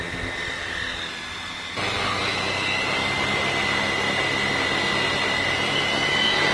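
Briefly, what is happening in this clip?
Electric tricopter's three brushless motors and propellers running: a steady high whine at several pitches that drift as the throttle changes.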